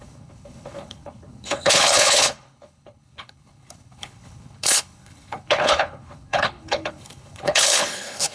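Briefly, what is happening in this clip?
Cordless impact driver with a socket running in several short rattling bursts, loosening the 18 mm bolts that hold a Jeep's gas tank skid plate to the frame.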